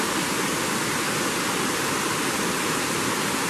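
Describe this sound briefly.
Trahlyta Falls, a tiered cascade spilling over rock ledges, rushing steadily.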